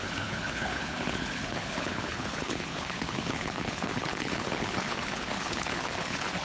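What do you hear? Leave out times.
Heavy rain pouring onto a flooded street: a dense hiss of drops splashing on standing water and pavement, full of sharp individual drop hits.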